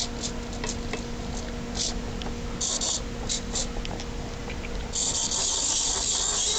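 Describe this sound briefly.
Small blue hobby micro servos whirring in short, raspy bursts of gear noise as they are driven back and forth.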